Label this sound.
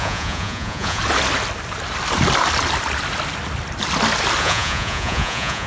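waves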